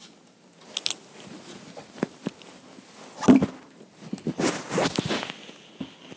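Handling noise of a handheld recording device being picked up and moved: irregular knocks, clicks and rubbing rustles, the loudest knock about three seconds in and a dense patch of rustling and clicks soon after.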